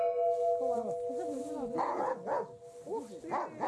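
A hanging metal cylinder used as a bell rings on after a single strike, a steady two-note tone that slowly fades. A dog barks over it several times, and voices are heard.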